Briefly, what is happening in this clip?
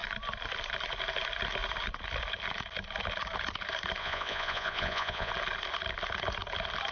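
Waterfall pouring down a rock face close by, a loud steady rush of falling water, with a constant crackle of spray and droplets striking the camera.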